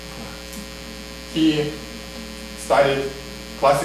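Steady low electrical mains hum in the sound system during a pause in speech, with a man's voice breaking in briefly about one and a half and three seconds in.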